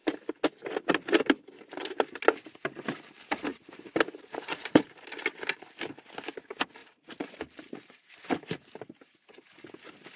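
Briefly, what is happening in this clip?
Irregular rustling, clicks and light knocks of seat-belt webbing and metal buckles being pulled out from under a motorhome's dinette seat.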